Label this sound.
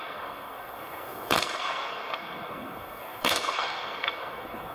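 gunshot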